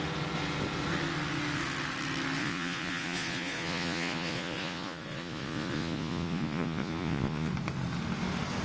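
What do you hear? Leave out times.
Small supermoto race motorcycles' engines revving on the track, pitch repeatedly climbing and dropping with throttle and gear changes, several bikes overlapping.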